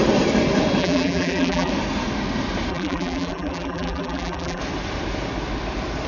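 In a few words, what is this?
freight train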